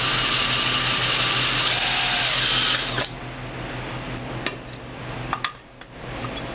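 DeWalt cordless power tool running for about three seconds with a loud, even, hissing whirr, then cutting off abruptly. A few sharp clicks and knocks follow as it is handled.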